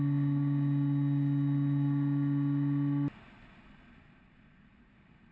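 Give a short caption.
Electric motor and propeller of an EasyStar II RC plane, heard from on board.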